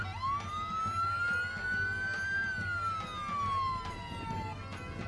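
Police SUV siren: short rising whoops at the start, then one long wail that slowly rises, then falls away and stops near the end. A low steady hum runs underneath.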